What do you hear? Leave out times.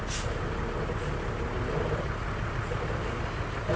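Diesel engine of heavy earth-moving machinery running under work, with sharp metallic clanks through the first part.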